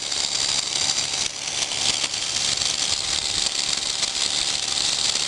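Wig-wag flasher motor from a 1958 Cadillac ambulance, freshly rewound, running steadily with a whir. Its worm gear drives the cam that rocks the two contact arms back and forth.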